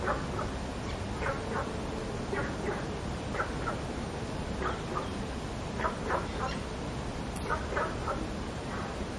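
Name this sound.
cockatoo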